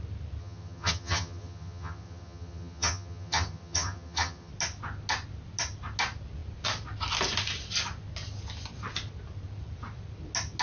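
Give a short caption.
Small relay clicking on and off in quick pairs, switched by a photocell sensor as sheets of coloured paper are passed over it, in runs of clicks with pauses between.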